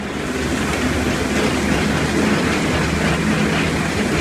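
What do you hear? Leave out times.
ALLU DS 3-23 screening bucket on a wheel loader, its 40 mm drums turning and crushing plasterboard, making a steady dense clatter over the low hum of the loader's engine.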